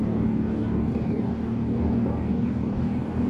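Motorcycle engine running steadily at cruising speed, with wind and road rush over it.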